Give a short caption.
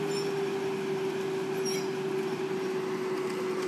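Winch motor whining steadily under load as a mud-bogged 4x4 SUV is pulled along its steel cable.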